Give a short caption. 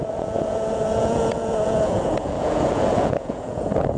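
Rotax Max 125 cc single-cylinder two-stroke kart engine heard onboard at racing speed.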